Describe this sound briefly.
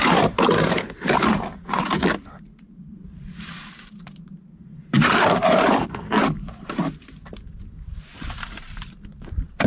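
Wet cement mix being scraped and churned in a wheelbarrow with a long-handled tool.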